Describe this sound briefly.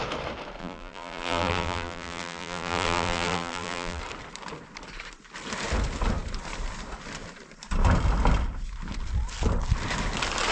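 Long-handled shovel digging stony soil.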